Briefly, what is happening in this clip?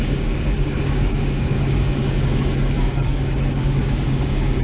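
Boeing 767 cabin noise on final approach, heard at a window seat over the wing: a steady low drone of the jet engines and rushing air, with faint high whining tones above it.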